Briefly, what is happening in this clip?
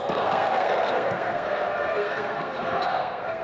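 Live basketball game in a gym.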